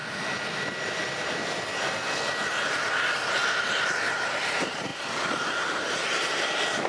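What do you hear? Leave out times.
Boeing 777-300ER's two GE90-115B turbofan engines at takeoff thrust through the takeoff roll and lift-off: loud, steady jet noise with a thin high whine running through it.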